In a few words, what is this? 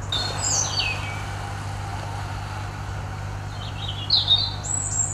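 bird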